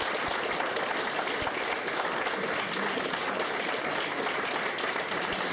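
Sustained applause: many people clapping at once, dense and steady throughout.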